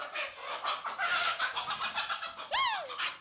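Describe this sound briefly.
A domestic chicken.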